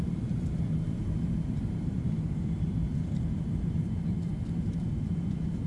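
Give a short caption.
Steady cabin noise of a Boeing 777 in flight: a constant low rumble with a steady hum.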